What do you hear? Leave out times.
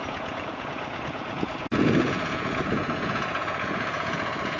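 Two-wheel walking tractor's single-cylinder diesel engine running steadily with a fast, even firing beat while pulling a trailer loaded with rice sacks.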